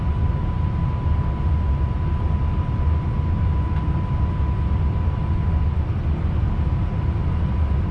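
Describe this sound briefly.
Steady flight-deck noise of an Airbus A320neo in flight: a loud, even low rumble of airflow and engines with a hiss above it, and a thin steady high tone running through it.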